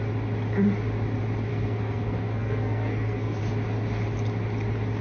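A steady low hum with no change, and one short, low, muffled sound about a second in.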